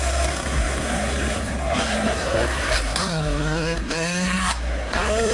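KTM 125SX two-stroke motocross engine revving hard as it is ridden around a supercross track. The pitch climbs and drops back again and again, with several sharp cuts between pulls.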